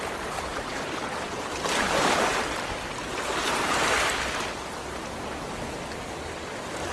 Waves and tides, In the small beach
Zoom H6 + Rode NT4
Magong City, 澎27鄉道